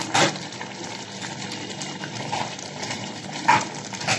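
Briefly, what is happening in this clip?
A steel ladle stirring thick curry gravy in a pan.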